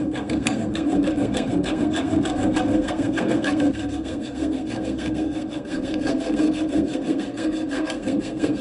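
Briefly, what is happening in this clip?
Abrasive tool scraping and grinding rust off steel combination pliers.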